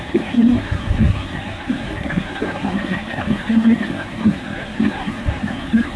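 Coloured pencil scratching on paper in short, irregular strokes as a small stem is drawn, with faint muffled knocks from the hand and paper.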